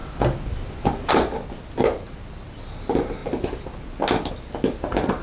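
Puppy chewing and mouthing a plastic bottle: irregular crackles and clicks of the plastic, the loudest about a second in.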